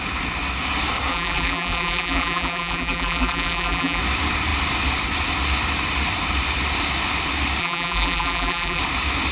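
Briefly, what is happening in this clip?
Steady rush of wind on a motorcycle-mounted camera's microphone at highway speed, over a low drone of engine and tyre noise.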